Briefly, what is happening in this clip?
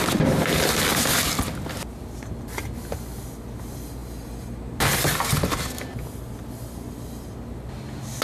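Kitchen work: metal utensils and dishes clinking and knocking.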